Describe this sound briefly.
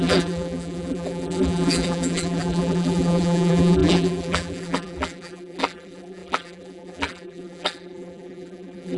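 Steel clanks and knocks of tools and equipment on a drilling-rig floor, scattered throughout, over a steady hum of rig machinery that swells and eases several times.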